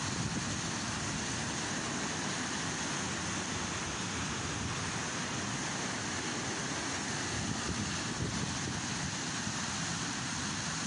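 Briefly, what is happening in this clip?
Muddy floodwater rushing and churning through a concrete canal: a steady, loud, unbroken rush of turbulent water.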